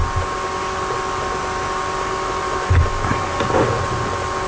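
Steady electrical hum and hiss in the recording, with a thin steady whine above it. Two dull low thumps stand out, one at the start and a louder one about three seconds in.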